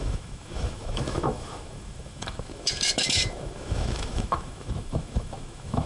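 Small handling noises of pump pliers and a plastic non-return valve as the valve is worked out of a dishwasher drain hose and pushed into the drain pump outlet: light clicks throughout, with one sharp click and a brief clatter about two and a half seconds in.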